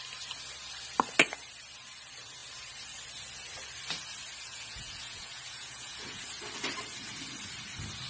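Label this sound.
background hiss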